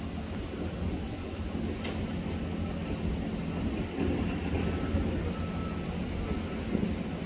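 Steady low mechanical rumble with a low hum under it, like heavy machinery running, with a faint tick about one and a half seconds in.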